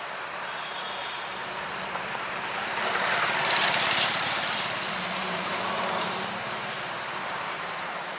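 A motor vehicle passing by: its noise swells to a peak about three and a half seconds in and fades away, over a steady low hum.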